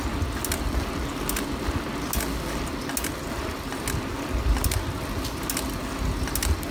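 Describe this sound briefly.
Bicycle rolling along a wet paved path.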